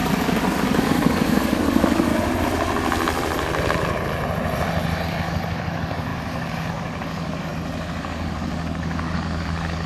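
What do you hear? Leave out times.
Bell 206L-4 LongRanger helicopter, with its Allison 250-C30P turboshaft, flying in low and landing.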